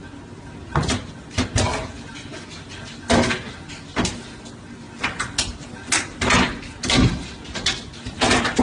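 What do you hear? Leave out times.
A cat's claws scrabbling and knocking against a microwave and a kitchen cabinet door as it climbs and hangs there.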